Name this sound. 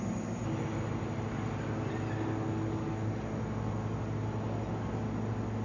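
machinery hum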